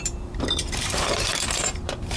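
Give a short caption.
Knives and sales materials being handled and packed up on a table: several short scraping, rustling bursts with light clinks.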